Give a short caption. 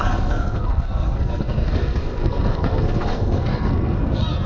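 Heavy wind buffeting an action camera's microphone on a moving roller coaster, with riders screaming over it.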